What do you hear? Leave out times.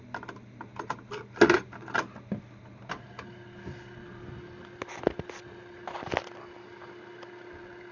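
Mechanical clicks and clunks from a JVC TD-W20 stereo double cassette deck as its transport buttons are pressed and a cassette door is opened, loaded and shut, over a faint steady hum.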